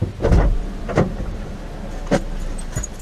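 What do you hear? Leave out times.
Gear handled at an open car door: a few knocks and thumps against the vehicle.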